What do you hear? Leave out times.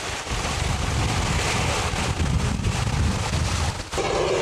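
Single-engine propeller airplane flying low past.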